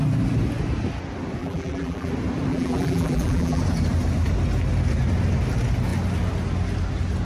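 Engines of passing road vehicles running, a low steady drone that is strong at the start, eases off, then swells again about two and a half seconds in and holds.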